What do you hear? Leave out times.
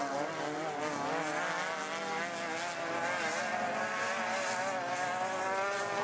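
Several Super Standaard autocross stock cars racing on a dirt track, their engines revving hard with the pitch climbing and dropping as they accelerate and lift.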